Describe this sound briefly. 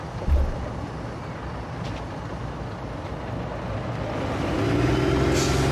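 Single-decker bus at a stop.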